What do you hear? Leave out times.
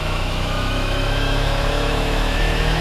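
Sport motorcycle's engine pulling up through the revs.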